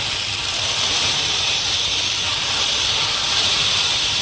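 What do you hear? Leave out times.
Wire-feed (MIG) welding arcs on a steel frame.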